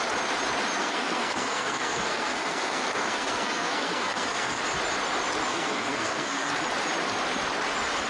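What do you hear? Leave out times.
Fast mountain river water rushing steadily over stones.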